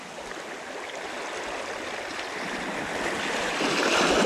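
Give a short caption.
Small sea waves washing in over a rocky, pebbly shoreline.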